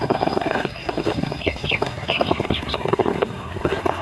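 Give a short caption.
Ducklings pecking feed from a plastic basin: rapid, irregular clicks and taps of their bills on the plastic.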